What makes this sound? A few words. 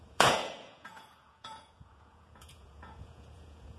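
revolver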